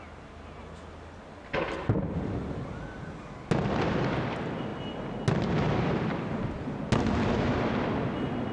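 Aerial firework shells bursting in the night sky: five sharp bangs, the first two close together and the rest about two seconds apart. Each bang has a long echoing tail that dies away.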